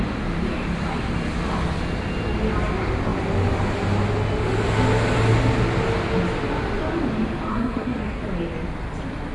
Gangqian Station, Taipei - MRT Station
in the Mrt Station, Traffic Sound
Binaural recordings